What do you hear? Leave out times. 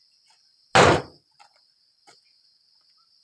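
Oil palm harvesting dodos, a chisel blade on a long pole, chopping into the base of the palm's fronds.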